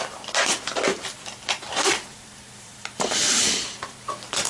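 Handling noise from a fishing waistcoat and its fly boxes: several sharp clicks and rustles, with a brief rasp of fabric or a pocket fastening about three seconds in.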